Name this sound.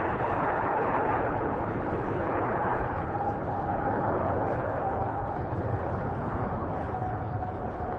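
jet airliner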